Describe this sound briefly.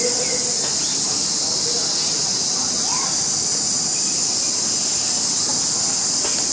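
Steady high-pitched drone of an insect chorus.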